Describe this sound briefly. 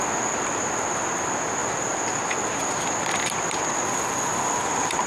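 Steady high-pitched drone of insects calling in summer, holding one unbroken tone, over faint outdoor background noise.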